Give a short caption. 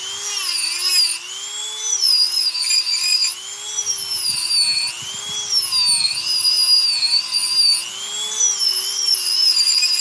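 Handheld Dremel rotary tool running at high speed as its bit carves into a small wooden figure; the whine keeps sagging and recovering in pitch as the bit bites into the wood and eases off.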